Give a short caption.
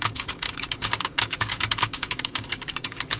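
Fast, continuous typing on a computer keyboard.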